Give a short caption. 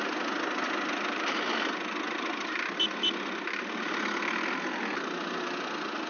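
Steady engine running sound, like a tractor idling.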